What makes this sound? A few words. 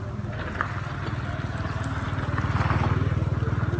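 engine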